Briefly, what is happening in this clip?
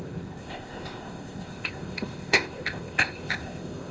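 Chef's knife cutting through grilled leaf-wrapped fish.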